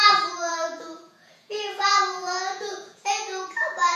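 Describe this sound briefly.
A young boy singing unaccompanied, in several phrases separated by short breaths and pauses.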